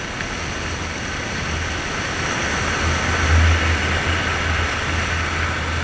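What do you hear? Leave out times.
Sea waves breaking and washing over shoreline rocks.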